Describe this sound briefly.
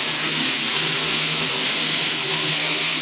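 A shower running steadily, water spraying and splashing in a continuous even hiss.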